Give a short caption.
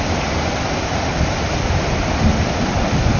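Flash-flood torrent of muddy water rushing down a wadi over rocks: a loud, steady roar of water.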